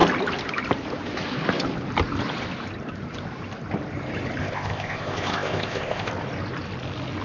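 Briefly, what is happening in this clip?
Seawater lapping and trickling among concrete breakwater blocks, a steady wash with a few light knocks mixed in.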